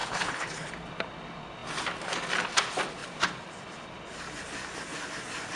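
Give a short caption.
Newspaper pages being handled and turned, rustling in three bursts with a few crisp paper snaps.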